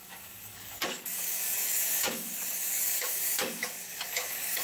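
Metal workshop noise: a steady hiss with a low hum in the first second, and sharp metal knocks about every second and a half.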